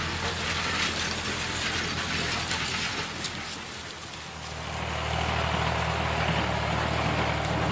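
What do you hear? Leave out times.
Combine harvester running: a steady low engine hum under a dense rattling hiss.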